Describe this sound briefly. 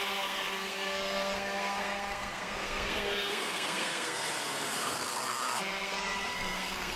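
Small two-stroke racing kart engines revving up and down as a pack of mini and micro karts laps the track, with pitch rising on the straights and dropping into the corners.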